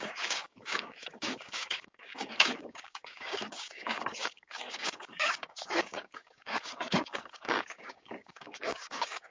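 Heavy padded fabric cover rustling and scraping as it is pulled and worked down over a plastic-cased portable compressor fridge, in many short irregular bursts.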